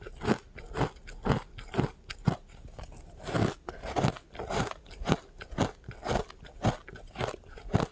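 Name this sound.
ice chewing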